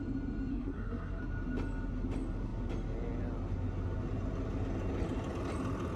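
D20E diesel locomotive passing close at low speed while hauling a freight train: a steady low engine rumble, with a thin steady whine in the first couple of seconds and a few sharp clicks from the wheels on the track.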